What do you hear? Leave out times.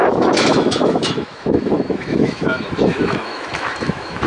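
Indistinct talking from people nearby.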